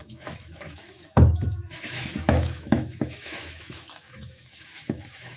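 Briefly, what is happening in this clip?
Hand mixing and kneading pizza dough in a plastic bowl.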